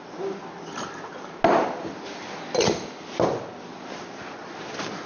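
Plates and metal cups clattering as a table is cleared: a short ringing clink at the start, then three sharp knocks about two, three and nearly three and a half seconds in.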